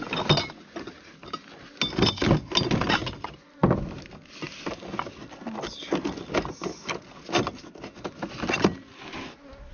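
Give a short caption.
Gear being rummaged through in a pickup truck bed: a plastic crate, jars and tools knock, scrape and clatter against the bed liner in irregular bursts.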